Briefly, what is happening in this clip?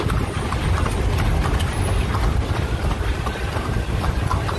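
A carriage horse's hooves clip-clopping on a paved street as the carriage rolls along.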